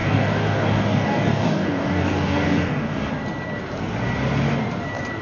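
Diesel engine of a Kalmar DCD150-12 15-tonne heavy forklift running as the machine drives, its pitch rising and falling. A high beep sounds repeatedly at intervals over the engine.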